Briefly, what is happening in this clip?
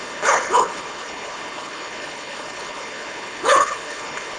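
Papillon dog barking.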